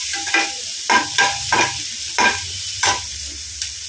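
A steel slotted spoon scraping and clinking against a frying pan as chopped onion is stirred in sizzling oil, about seven strokes in the first three seconds. The stirring then stops and the oil keeps sizzling steadily.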